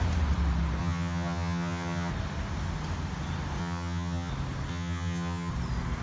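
Steady low engine hum from street traffic, under a faint outdoor hiss.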